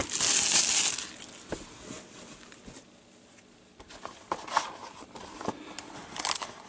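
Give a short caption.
Plastic shrink wrap and a cardboard trading-card box being torn and crinkled open.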